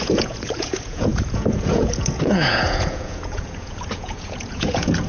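Several separate knocks and bumps on a plastic fishing kayak as someone shifts in the seat and handles gear, with a short hissing rustle about two and a half seconds in.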